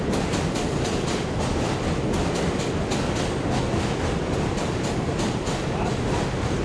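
Subway train rolling along the track with a steady rumble, its wheels clacking over rail joints about two to three times a second.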